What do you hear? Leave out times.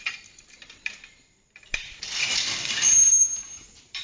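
A metal gate or grille being unlatched and opened: clicks and metallic clinks.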